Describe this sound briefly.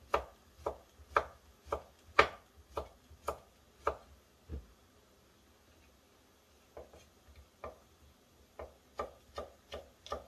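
Kitchen knife slicing a cucumber on a wooden cutting board.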